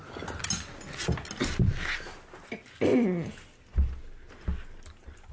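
Dinner-table eating sounds: chopsticks clicking against dishes and chewing, with a few sharp clicks and a short falling voice-like sound about three seconds in.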